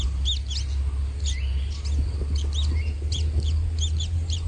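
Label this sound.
kingfisher chick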